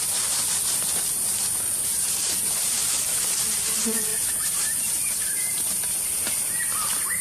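Steady, high-pitched drone of a forest insect chorus, with scattered short clicks in the first half and a few faint chirps in the second half.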